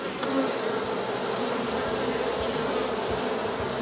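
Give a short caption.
A swarm of honeybees buzzing around the hive it has just been put into.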